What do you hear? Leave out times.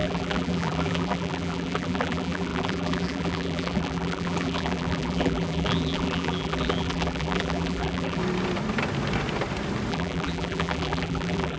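Rain falling steadily, with many small drop ticks scattered throughout.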